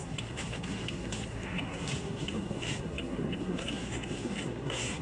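Car's turn-signal indicator ticking steadily, about three ticks a second, over the low hum of the engine running inside the cabin.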